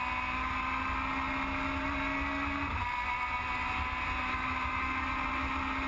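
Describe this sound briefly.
Aussie Racing Car's 1.3-litre Yamaha four-cylinder engine heard onboard at high revs, stepping through a few gear changes.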